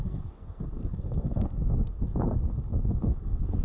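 Wind rumbling on the microphone, with a run of irregular thumps and knocks on wooden pier deck boards, several a second.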